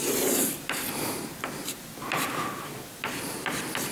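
Chalk on a blackboard, faint: soft scraping strokes as lines are drawn, with about six sharp taps of the chalk as tick marks are set down.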